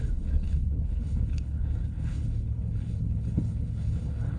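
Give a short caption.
Spinning rod and reel being worked from a kayak: scattered small clicks and knocks of handling over a steady low hum.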